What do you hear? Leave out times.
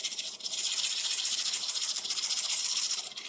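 Toothbrush scrubbing teeth in bursts of quick strokes.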